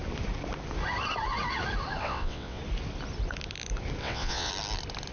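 Feeder spinning reel being wound in, heard as high whirring bursts with rapid fine clicks about three and a half seconds in and again over the last second or so.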